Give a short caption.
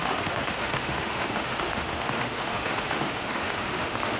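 Heavy rain falling steadily: a dense, even hiss with many close drops ticking on leaves.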